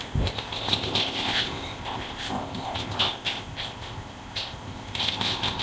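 Pet rodent gnawing a hard biscuit held to the bars of a wire cage: quick, irregular crunching and scratching that comes in a few short clusters.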